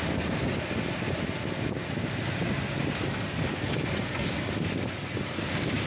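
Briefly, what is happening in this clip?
Wind noise on the microphone: a steady, loud low rumble.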